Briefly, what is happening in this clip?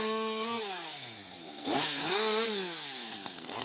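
Husqvarna 560XP two-stroke chainsaw revved in repeated short bursts.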